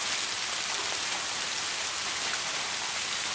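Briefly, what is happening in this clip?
Steady rain falling on a garden pond: an even hiss of drops on the water and surrounding surfaces.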